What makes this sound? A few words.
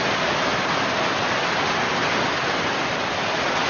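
rain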